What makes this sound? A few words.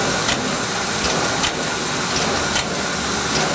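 steam locomotive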